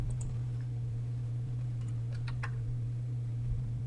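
A few faint clicks of a computer mouse, a couple near the start and a small cluster about two and a half seconds in, over a steady low electrical hum.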